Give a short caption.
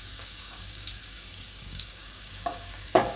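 Whole garlic cloves, cumin seeds, bay leaves and dried red chillies sizzling in hot oil in a kadai as the garlic browns for a tempering. A spatula stirs them and knocks against the pan.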